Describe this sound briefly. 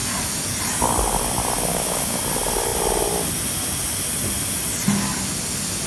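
Ultrasonic welding machine with an XYZ robot gantry running on a car door trim panel: a steady high hiss throughout.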